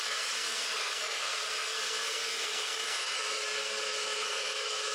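NutriBullet blender running steadily, its motor holding one even pitch as it blends a packed cup of fruit, kale, almond milk and ice into a smoothie.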